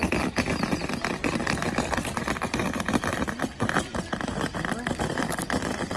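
Footsteps of people walking on a paved road, with hikers' voices in the background.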